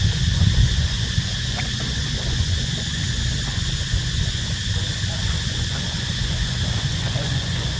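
A steady chorus of insects, a continuous high buzz, with a low rumble of wind on the microphone underneath.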